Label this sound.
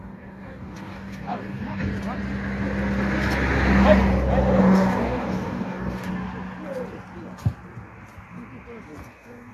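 vehicle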